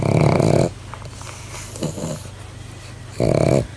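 Pug snoring: two loud, rattling snores, one at the start and one near the end, with a fainter one between.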